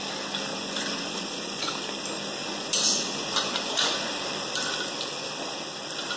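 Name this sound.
toy tools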